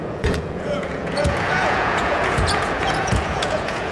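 Basketball bouncing on a hardwood court after a made free throw: a few separate thumps about a second apart, over faint voices in a large hall.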